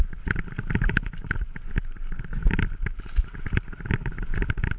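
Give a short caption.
Mountain bike descending a rough dirt singletrack, heard from a camera mounted on the rider: constant irregular rattling and knocking of the bike over bumps, with a low wind rumble on the microphone.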